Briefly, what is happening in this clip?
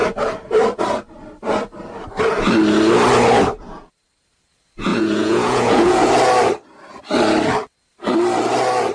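Bears roaring during mating.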